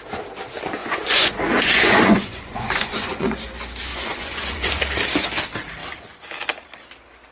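Cardboard box and packaging being handled, rubbing and scraping with a few sharp knocks. It is loudest about two and a half seconds in and dies away about six and a half seconds in.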